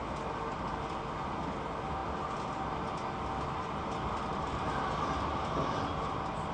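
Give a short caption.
Electric tram running at speed, heard from inside the car: a steady rolling rumble of wheels on rails with a steady whine held above it.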